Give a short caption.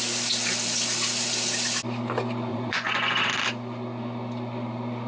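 Bathroom sink tap running into the basin in spells.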